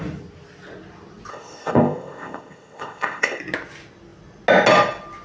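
A spoon clinking and knocking against an air fryer basket and a mixing bowl, in several separate clatters, the loudest about four and a half seconds in.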